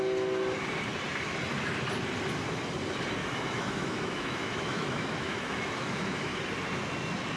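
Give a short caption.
Diesel freight train with NR-class locomotives approaching and growing steadily louder.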